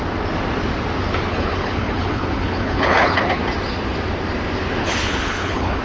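Steady low vehicle rumble, with a short louder clatter about two and a half seconds in and a brief hiss near the end before the sound cuts off suddenly.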